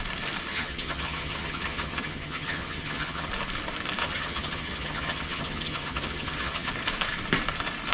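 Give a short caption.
Lobster pieces stir-frying in a thick sauce, sizzling steadily.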